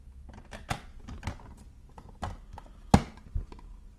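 Hard plastic graded-card slabs clicking and clacking as they are handled, set down on a stack of slabs and picked up. There are several separate sharp clicks, and the loudest comes about three seconds in.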